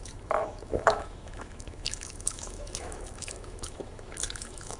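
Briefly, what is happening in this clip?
A person eating rice and curry close to the microphone: irregular wet chewing, smacking and small crunches.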